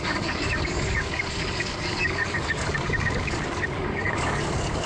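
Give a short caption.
Electric snowmobile pulling away and riding over snow: a steady rush of wind and track noise that starts suddenly at the go.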